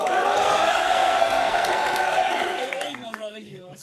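Audience cheering and shouting together, loud for about three seconds and then dying down.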